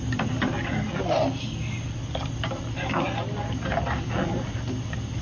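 Steel spoon stirring milk in a steel pot, with scattered sharp clicks where the spoon strikes the pot's side, over a steady low hum.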